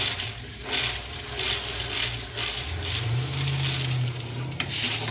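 Washed aquarium gravel poured from a plastic colander into an empty glass tank, the small stones rattling in a steady rush onto the glass bottom and onto each other. A low steady hum runs underneath and is strongest midway.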